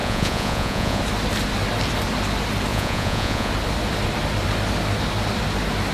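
Steady background hiss with a low hum underneath, even throughout, with no distinct events.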